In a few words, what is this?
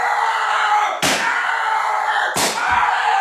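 slaps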